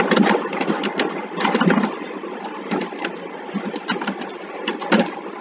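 Computer keyboard typing: faint, irregular keystroke clicks.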